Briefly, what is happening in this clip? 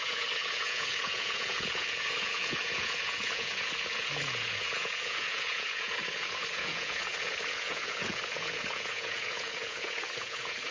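Mutton pieces frying in hot oil in an aluminium pot.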